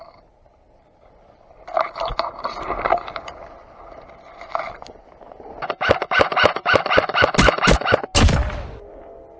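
Leafy brush rustling and scraping against the player's gear, then a rapid run of sharp shots from an airsoft electric rifle for about two seconds.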